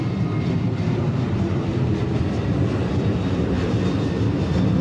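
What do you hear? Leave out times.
Jet engines of a narrowbody airliner climbing out overhead just after takeoff: a steady, loud rumble that grows gradually louder.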